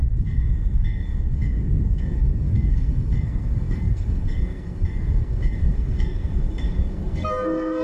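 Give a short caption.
Alco RS11 diesel locomotive approaching and passing at close range. Over a steadily ringing bell.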